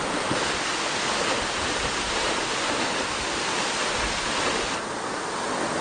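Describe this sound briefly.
A waterfall cascading down a rock face: a loud, steady rush of falling water.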